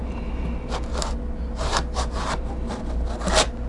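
A glass filter scraping against plastic as it is slid into the top slot of a 3D-printed matte box, in several short scrapes with the loudest near the end.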